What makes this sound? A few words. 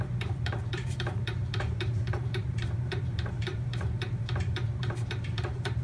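cuckoo clock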